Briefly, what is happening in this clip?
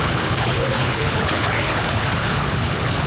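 Steady rain falling on the street, a continuous even hiss; the rain is fairly heavy.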